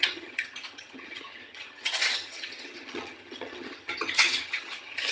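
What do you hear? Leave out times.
Pani puri (gupuchup) being eaten: irregular wet crunches and slurps as the crisp water-filled shells are bitten, with a few louder ones among quieter handling.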